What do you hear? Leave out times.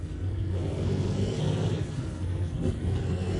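Heavy diesel truck engine running under load, heard from inside the cab while driving, its note pulsing and changing as the driver works the gear lever.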